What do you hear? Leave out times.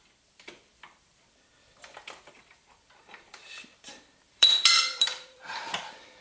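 Metal parts clinking and clattering as the dirt bike's rear wheel and drive chain are worked by hand.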